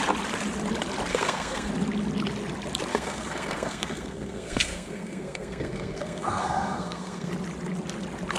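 Small waves lapping and splashing against a rocky lake shore, with wind rumbling on the microphone; a sharp click stands out about four and a half seconds in.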